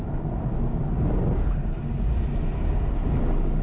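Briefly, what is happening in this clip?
Tesla Model 3 Performance at track speed.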